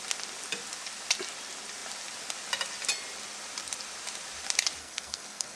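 Salmon patties frying in hot vegetable oil in a cast iron skillet: a steady sizzle with scattered, irregular pops and crackles.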